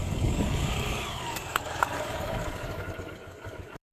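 Motorcycle engine running at low speed, an uneven low rumble with a few faint clicks about two seconds in. The sound drops out for a moment near the end.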